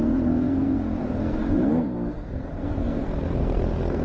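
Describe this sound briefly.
Dirt bike engine running under load, its note climbing and dropping again and again as the throttle opens and closes.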